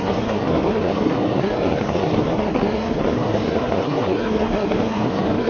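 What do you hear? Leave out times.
Shallow river flowing over rocks and small riffles, a steady rushing of water.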